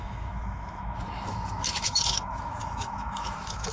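Scraping and clicking of a motorcycle exhaust being worked back into place, with a cluster of sharper metal clicks about two seconds in, over a steady low hum.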